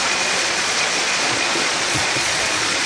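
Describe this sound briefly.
Steady rushing of running water.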